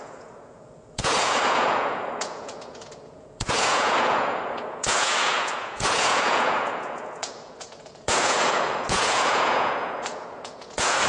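Glock pistol firing seven single shots at uneven intervals inside an indoor shooting range, each crack followed by a long echoing tail of hall reverberation.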